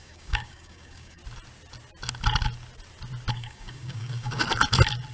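Knocks and rattles of a fishing rig with an underwater camera bumping along the sandy seabed, heard through the camera housing underwater: a single sharp knock, two short clusters, then a longer rattle near the end.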